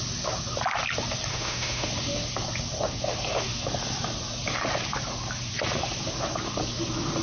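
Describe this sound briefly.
Bath bombs fizzing in a basin of water: a faint steady hiss with scattered sharp little crackles.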